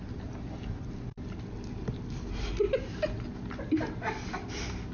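Small dog eating dry kibble from a bowl, chewing and crunching, with a few louder short noises between the middle and about four seconds in.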